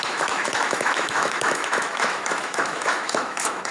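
A little round of applause: a roomful of people clapping by hand, thinning out near the end.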